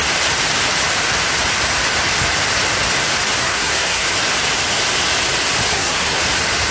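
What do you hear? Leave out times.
Wind noise on the microphone outdoors.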